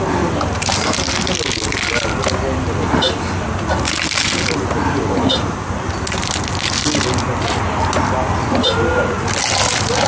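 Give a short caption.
Gritty potting mix with perlite sprinkled by hand over a plastic seed tray.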